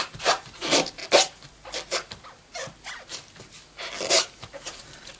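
A cloth rubbing over stamps to wipe the ink off them, in a series of short scrubbing strokes, with a longer stroke about four seconds in.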